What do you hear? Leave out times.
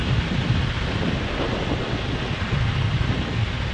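Semi truck's diesel engine idling with the truck standing still, a steady low rumble heard from inside the cab.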